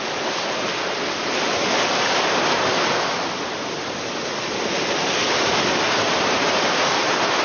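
Waves washing onto a shore, the surf swelling and ebbing twice.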